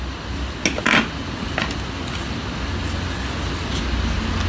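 Scissors cutting cotton crochet cord: two sharp clicks about a second in, the second louder, and a fainter click shortly after, over a low steady hum.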